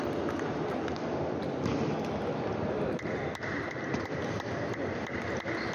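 Table tennis rally: the ball clicking sharply off the bats and the table again and again, over the steady murmur of a busy sports hall. A steady high tone joins about two and a half seconds in.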